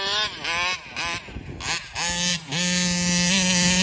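Taylor 35cc reed-valve two-stroke engine in an RC car, revving in short throttle blips, its pitch dipping and swooping back up several times. It goes quiet for about half a second in the middle, then runs more steadily near the end.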